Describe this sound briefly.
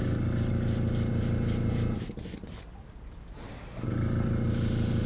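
Airbrush spraying paint in hissing bursts.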